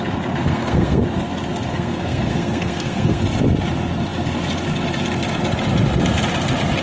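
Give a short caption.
Kubota DC-105X rice combine harvester running steadily as it cuts, its diesel engine and threshing machinery making a continuous mechanical noise.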